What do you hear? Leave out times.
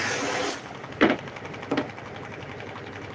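A long-bed belt sander running, with a loud scratchy noise each time a small wooden piece is pressed against the moving belt to sand off old varnish.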